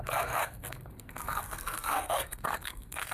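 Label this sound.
wrapper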